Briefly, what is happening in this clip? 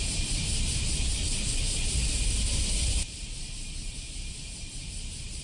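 A dense chorus of cicadas: a steady, high, rapidly pulsing buzz.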